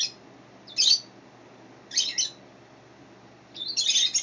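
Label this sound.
bird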